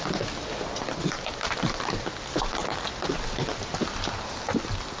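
Rain falling, with irregular drops tapping close to the microphone, mixed with footsteps.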